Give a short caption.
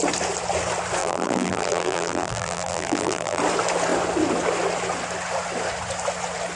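Small sea waves washing against shore rocks, water splashing and trickling back between the stones. The wash comes in several swells.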